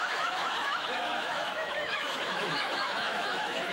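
Studio audience laughing, many voices together, long and loud.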